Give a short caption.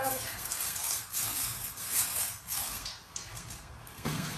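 Metal plastering knife scraping joint compound across plasterboard in a series of short strokes.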